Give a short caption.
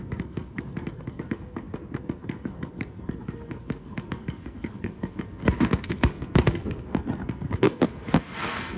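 Aerial fireworks display going off in quick succession: a continuous run of sharp bangs and crackles.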